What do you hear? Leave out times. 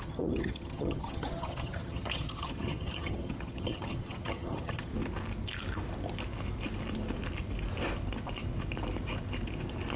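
Close-miked chewing and biting of luk chup, Thai mung bean paste sweets in an agar jelly coating.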